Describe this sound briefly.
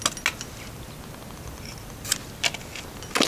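Sharp clicks and taps of hard objects being handled.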